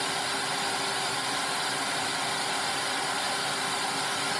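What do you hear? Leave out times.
Electric motors running steadily with a rushing air hiss.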